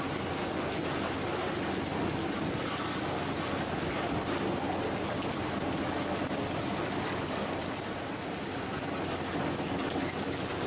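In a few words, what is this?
water spray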